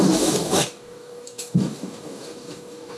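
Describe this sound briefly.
Cardboard shipping box being handled and opened.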